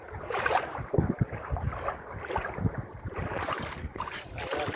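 Shallow water sloshing and splashing in irregular strokes as a wading man drags and lifts a hand fishing net through it. About four seconds in, the sound changes abruptly.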